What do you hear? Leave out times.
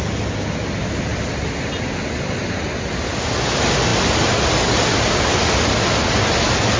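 Fast whitewater rapids of the Kicking Horse River rushing over and around rocks, a steady loud rush with the current running strong.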